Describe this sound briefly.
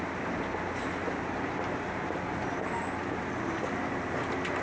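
Road traffic on a city street.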